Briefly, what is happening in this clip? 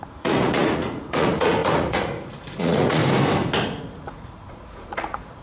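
A hand tool knocking and prying at the loose sheet-metal skin panel of a 1926 Edwards railbus whose rivets have been ground off.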